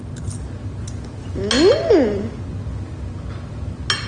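A metal fork clinks against a ceramic plate, sharply near the end and once more about a third of the way in. Between them a child hums a short 'mmm' that rises and falls in pitch as she tastes a mouthful of jelly.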